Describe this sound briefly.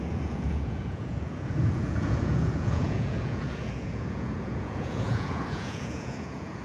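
Steady road-traffic noise from vehicles passing over a highway bridge, swelling and fading as they go by.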